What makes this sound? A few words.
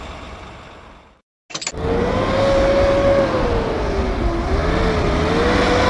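truck engine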